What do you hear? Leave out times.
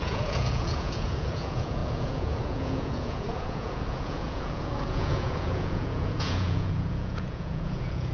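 Road traffic through a concrete underpass: vehicles passing close by with a steady low rumble.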